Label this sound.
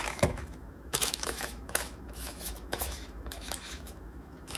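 packaging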